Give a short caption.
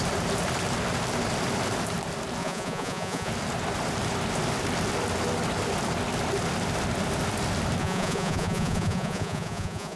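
Heavy rain falling in a steady, dense hiss.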